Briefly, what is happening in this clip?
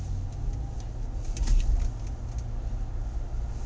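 Taxi cab interior road and engine noise from the back seat: a steady low rumble.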